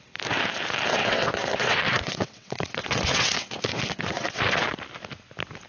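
Irregular crackling and rustling with many small clicks, fading out about four and a half seconds in.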